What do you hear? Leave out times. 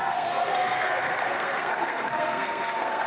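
Basketball dribbled on a hardwood gym floor, with players' and onlookers' indistinct voices in the echoing gym.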